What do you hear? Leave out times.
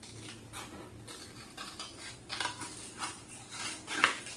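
Scissors cutting out a shape from thin card.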